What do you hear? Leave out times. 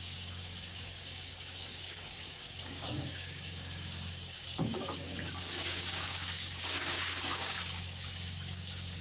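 Water running steadily at a sink during clean-up, with scattered knocks and clunks of things being handled and moved.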